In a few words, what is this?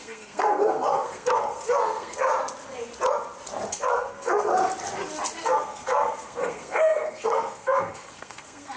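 dog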